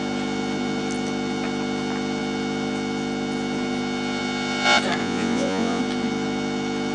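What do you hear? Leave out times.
Steady electrical mains hum, with plastic building blocks clicking and clattering as they are handled and pressed together.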